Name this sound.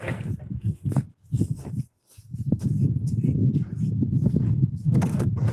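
mud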